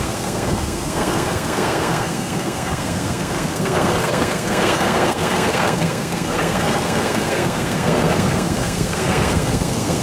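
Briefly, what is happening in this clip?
Heavy thunderstorm downpour.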